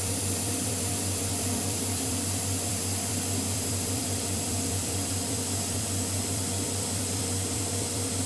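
Steady drone and hiss of a CNC router's vacuum suction hold-down pump running, with an even low hum under a high hiss.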